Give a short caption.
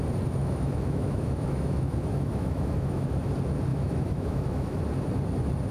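Cessna Caravan's PT6A turboprop engine and propeller droning steadily in flight, heard from inside the cockpit. There is a deep, even hum with a faint high whine above it.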